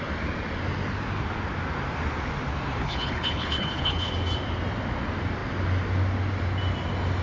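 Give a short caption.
Steady road traffic on a multi-lane city avenue, with cars, a truck and motorcycles passing.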